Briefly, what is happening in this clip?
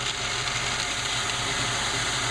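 Shop vac running steadily, its hose driving a Lego inline four-cylinder air engine whose pistons clatter rapidly.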